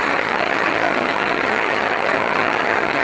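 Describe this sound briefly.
Audience applauding steadily throughout: dense, continuous hand-clapping from a full hall, with a few brief voices heard through it.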